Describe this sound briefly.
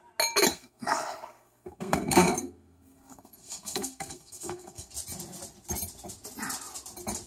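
Dishes clinking and clattering against the wire rack of a countertop dishwasher as they are lifted out and set down, in scattered clusters of sharp clinks with short pauses between.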